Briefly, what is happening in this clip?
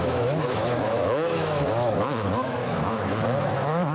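A pack of two-stroke supercross dirt bikes racing, several engines revving up and down over one another.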